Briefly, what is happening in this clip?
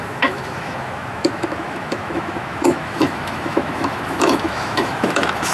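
Irregular light clicks and knocks as hands shift a plastic fuel tank on a wooden mounting platform.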